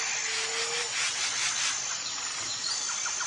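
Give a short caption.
Nature ambience of insects and birds.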